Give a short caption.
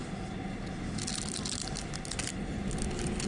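Seoul Metro Line 6 subway train running, heard from inside the car.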